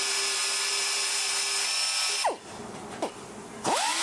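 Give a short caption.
Dynabrade mini belt sander with a Norton Blaze abrasive belt grinding down a weld seam on thin sheet-metal body panel. It runs steadily in three long stretches.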